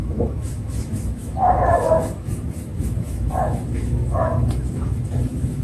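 About four short animal calls, the loudest about one and a half seconds in, over a low steady rumble.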